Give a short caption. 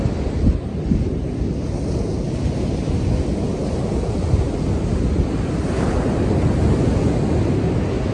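Sea surf breaking and washing up on a sand beach, with wind rumbling on the microphone.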